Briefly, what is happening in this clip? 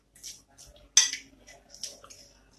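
Eating sounds: noodles being slurped, wet mouth sounds, and forks scraping and clinking on ceramic plates, in short irregular bursts.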